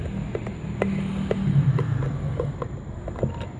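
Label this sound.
nut driver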